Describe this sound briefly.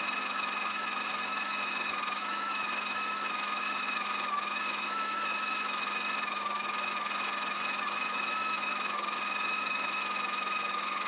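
Sage Oracle Touch espresso machine's built-in burr grinder running, grinding coffee beans: a steady motor whine over a low hum.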